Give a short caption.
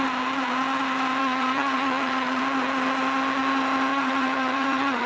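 Countertop blender running steadily while it blends strawberries and a load of ice cubes into a shake.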